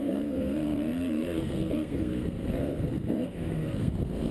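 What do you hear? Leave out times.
2012 Kawasaki KX250F four-stroke single-cylinder motocross bike engine revving hard, its pitch rising and falling over and over as the rider works the throttle through the ruts and corners, heard on board.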